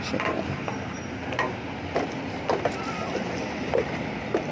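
Scattered light knocks and clicks, irregularly spaced and the loudest about four seconds in, over a steady outdoor background hiss.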